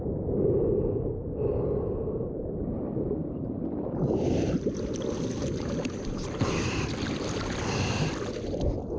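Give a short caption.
Water sloshing and splashing around a board-level action camera as a surfer moves through the ocean, with the noise of wind and water on the microphone.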